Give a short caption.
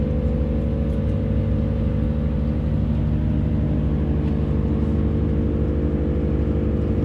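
Steady mechanical hum of a running motor, with several steady tones and no change in pitch or level.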